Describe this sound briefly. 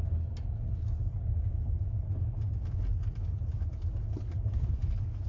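Car running along a gravel forest track, heard from inside the cabin: a steady low rumble of engine and tyres with a few faint clicks.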